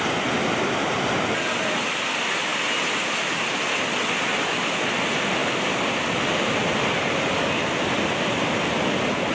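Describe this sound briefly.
Steady rushing of a muddy flash flood in a wadi, the torrent pouring through its channel and churning around a small bridge. The sound changes character a couple of times.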